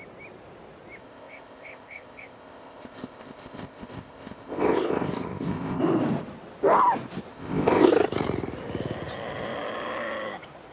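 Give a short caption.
Cougar and lynx fighting.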